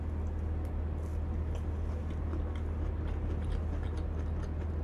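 Close-miked eating sounds: a spoonful of soft chocolate cream cupcake taken into the mouth and chewed, with many small wet mouth clicks and smacks, over a steady low hum.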